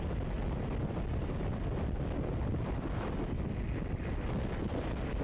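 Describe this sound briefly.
Express passenger train running at high speed: steady rushing wind buffeting the microphone over the rumble of the coach wheels on the rails.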